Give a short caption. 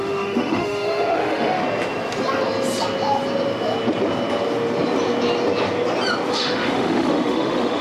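JR West 223 series electric train running, heard from just behind the driver's cab: a steady rumble of wheels on rail with a motor whine that slowly rises in pitch, and occasional short clicks from the track.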